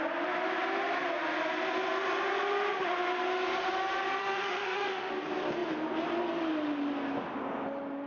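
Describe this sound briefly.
An engine revving, its pitch climbing and dipping slowly several times.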